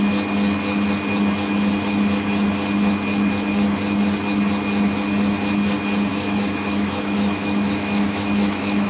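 Bosch stand mixer's motor running steadily at speed, its whisk beating egg whites and sugar into meringue in a stainless steel bowl. A constant low hum with a slight regular pulse.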